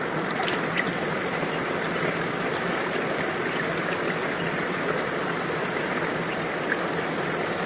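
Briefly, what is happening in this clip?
Water splashing and sloshing as a shallow tray of sliced wild yam is dipped, shaken and rinsed in a stream, over a steady rush of flowing water.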